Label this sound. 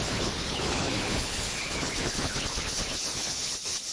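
gas hiss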